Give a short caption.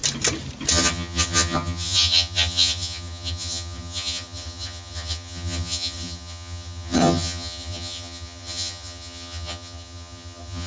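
Small clicks, taps and rustles of plastic toilet shims being handled and worked under the base of a porcelain toilet.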